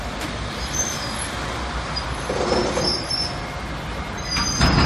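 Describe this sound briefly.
Hydrogen fuel-cell electric tram running away along the rail track with a steady low rumble.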